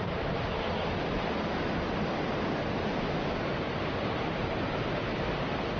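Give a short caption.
Steady rushing noise of flowing river water.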